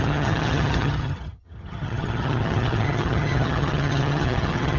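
Wind buffeting the microphone and motorcycle road noise while riding, a heavy uneven rumble. About a second and a half in the sound cuts out abruptly and comes back as a steadier, less rumbly rush.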